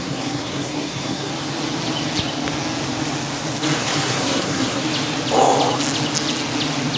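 Giant honeybees (Apis dorsata) buzzing steadily in a swarm on and around an open comb, a continuous low drone. A broader hiss comes in about halfway, with a short louder rustle about five seconds in.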